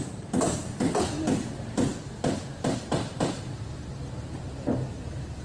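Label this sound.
hammer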